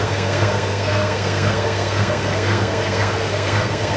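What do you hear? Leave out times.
Arçelik 5900E washing machine running its drum steadily at low speed with a single wet bath towel inside, trying to balance the load before the spin.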